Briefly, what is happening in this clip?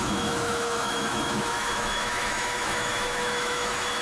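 Hoover WindTunnel 2 High Capacity (UH70800) upright vacuum cleaner being switched on and run over a rug. Its motor spins up at once to a loud, steady whine.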